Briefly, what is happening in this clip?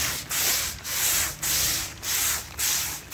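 Hand-held pressure sprayer spraying liquid foliar fertilizer onto bean plants.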